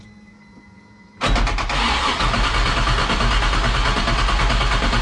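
GM LS V8 engine in a Pontiac Trans Am GTA starting for the first time after seven months in storage. After a faint steady hum, it catches almost at once, about one and a half seconds in, then runs loud and steady.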